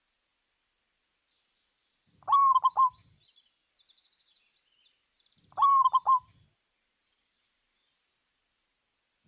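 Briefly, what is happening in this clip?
Zebra dove (perkutut) singing.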